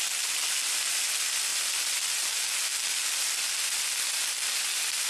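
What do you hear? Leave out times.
A steady, even hiss that holds at one level throughout, with no pitch or rhythm, of the sizzling or rain-like kind.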